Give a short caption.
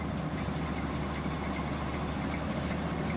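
Gleaner combine's engine running steadily at idle, a dense unchanging mechanical hum.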